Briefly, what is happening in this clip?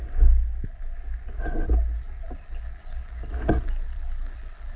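Underwater sound picked up through a camera housing: a steady low rumble of moving water.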